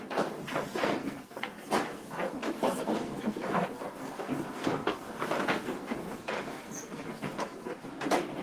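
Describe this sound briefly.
Pigs jostling and grunting inside a metal-sided livestock trailer, with irregular clattering and knocking throughout.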